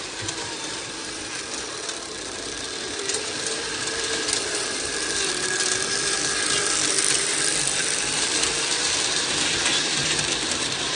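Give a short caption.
Märklin HO model train running on its track: the F7 diesel locomotives' motor and gears whirring along with the wheels of the freight cars on the rails.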